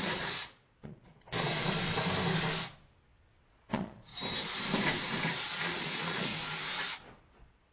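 Power drill boring out pilot holes in the steel floor of a pickup's bed, running in three bursts: a short one, one of just over a second, and a longer run of about three seconds.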